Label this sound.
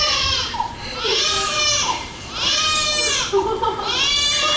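baby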